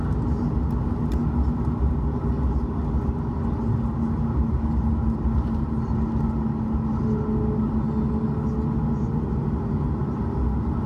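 Cabin noise in a Boeing 737 MAX 8 while taxiing, its CFM LEAP-1B engines at idle: a steady low rumble with a steady hum above it.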